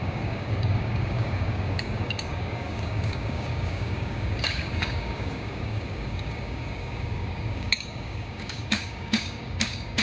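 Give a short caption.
Scattered metallic clicks and clinks of hand tools and scooter parts being handled while an electric scooter's folding mechanism is put together, a T-handle hex key among them, over a steady low hum.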